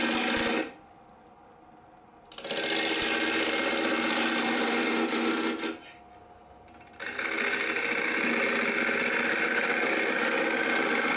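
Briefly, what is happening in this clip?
Bowl gouge cutting into a spinning elm bowl blank on a wood lathe, throwing shavings: two quick cuts.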